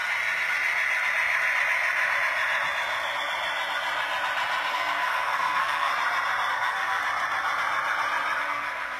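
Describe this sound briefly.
HO scale model steam locomotive and train running along layout track: a steady rushing, rattling noise of wheels on rails.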